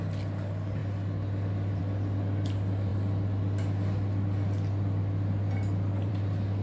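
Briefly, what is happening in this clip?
Metal kitchen tongs clicking lightly against a metal baking tray and a ceramic plate as baked pastries are lifted across, about six separate clinks. Under them runs a steady low hum, the loudest part of the sound.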